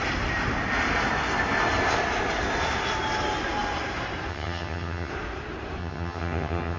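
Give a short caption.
Spirit Airlines Airbus A320-family jet's engines on final approach, a steady low rumble.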